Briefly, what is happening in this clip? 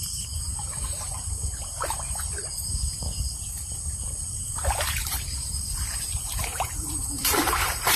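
Shallow water sloshing and trickling as a bamboo fish trap is worked in muddy floodwater.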